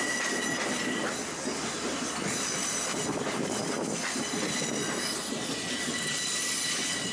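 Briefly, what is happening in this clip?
Trains rolling through the station's switches: steel wheels clicking over rail joints and frogs.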